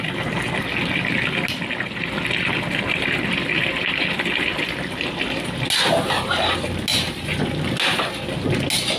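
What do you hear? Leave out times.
Metal spatula stirring a chicken stew in a large aluminium wok.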